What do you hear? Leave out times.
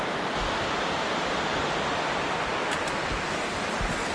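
Wind blowing across the microphone.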